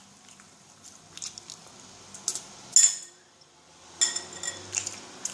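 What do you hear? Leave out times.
A metal fork scraping and clinking against a bowl as salad is picked at, with scattered light clicks.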